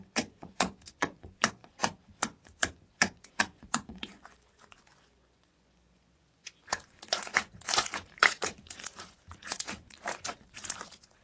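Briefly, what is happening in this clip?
Slime squeezed and poked by fingers in a glass dish, giving rapid crackling pops and clicks as trapped air bursts.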